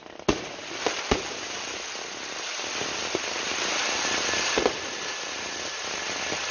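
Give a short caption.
Fireworks finale.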